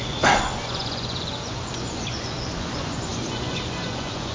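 Small birds chirping and trilling repeatedly over a steady low background hum, with one brief, loud rustle-like noise about half a second in.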